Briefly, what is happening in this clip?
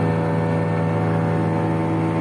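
Twin outboard motors, a Yamaha 25 and a 15, running steadily at cruising speed as they drive a small wooden boat across open sea, with water rushing past the hull beneath the drone.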